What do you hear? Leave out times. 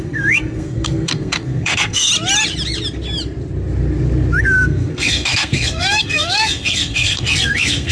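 Indian ringneck parakeet squawking.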